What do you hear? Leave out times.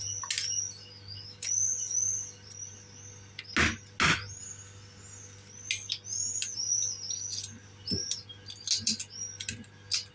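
Small clicks and crackles of eggshell being picked off a soft-boiled egg by hand.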